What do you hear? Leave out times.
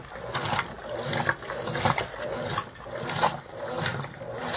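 Brastemp Ative! 11 kg top-load washing machine agitating a load in soapy water with the lid open.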